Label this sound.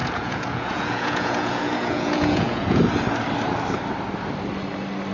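traffic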